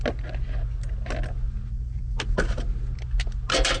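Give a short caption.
Small metal parts clinking and rattling in the hands, a screw, a mounting plate and a hot surface igniter being fitted together. Light clicks are scattered throughout.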